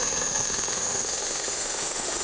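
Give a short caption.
Heritage diesel locomotive hauling a passenger train past at close range, its engine running under power. A high whine climbs steadily in pitch as the train goes by, and a few regular clicks of wheels over rail joints come in the first part. The sound grows louder as it passes.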